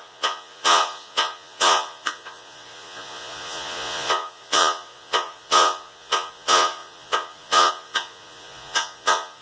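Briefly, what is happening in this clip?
A small hammer striking a new vent-tube fitting set into an aluminium pressure-cooker lid, giving sharp metal-on-metal blows.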